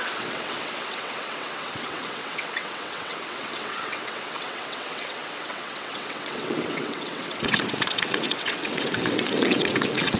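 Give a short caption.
Prawn vadas deep-frying in a wide aluminium kadai of hot oil: a steady sizzle with fine crackling.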